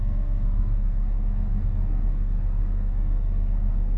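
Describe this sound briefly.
SportCruiser light-sport aircraft's Rotax 912 four-cylinder engine and propeller running at takeoff power, heard inside the cockpit, a steady drone through the takeoff roll and climb-out.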